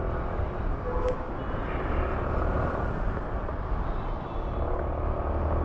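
Wind rushing over the microphone and a scooter's engine and tyres running steadily while riding through town traffic, with a brief faint higher note about a second in.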